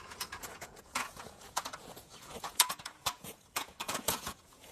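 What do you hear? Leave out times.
Clicks and clunks from a Ford Bronco's rear swing gate as it is unlatched and opened and its fold-down tailgate table is lowered, with footsteps in snow.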